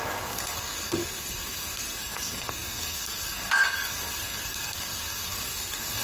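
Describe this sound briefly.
Sliced onions and tomato wedges frying in hot oil in a nonstick pan: scattered clatters and knocks as food drops in and a spatula works the pan.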